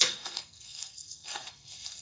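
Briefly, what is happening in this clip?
Sugar being poured from a plastic bag into a popcorn machine's pot: the bag crinkling and rustling.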